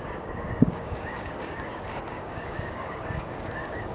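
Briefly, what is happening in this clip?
Beaver gnawing on a tree branch with its teeth.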